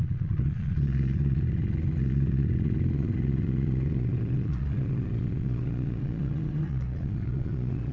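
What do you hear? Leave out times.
Motorcycle engine heard from the rider's seat while riding in traffic.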